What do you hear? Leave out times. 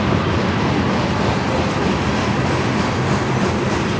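Freight train cars, mostly tank cars, rolling past on steel rails: a steady rumble of wheels with rhythmic clickety-clack over the rail joints.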